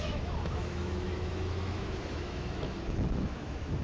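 Busy city street traffic with wind buffeting the microphone: a loud, low rumble with passing vehicles.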